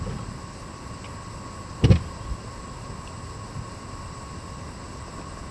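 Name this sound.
horse trailer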